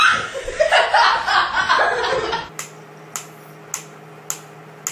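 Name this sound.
laughter; metronome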